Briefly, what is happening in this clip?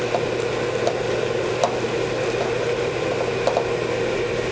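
Steady mechanical whir of commercial kitchen equipment, with small soft clicks and squelches as gloved hands mix minced pork with marinade sauce in a bowl.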